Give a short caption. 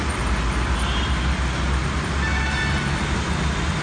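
Steady road-traffic noise, a low rumble with hiss.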